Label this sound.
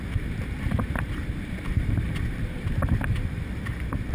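footsteps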